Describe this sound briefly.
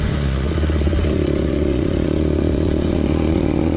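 The rider's own motorcycle engine running under way, heard from the bike.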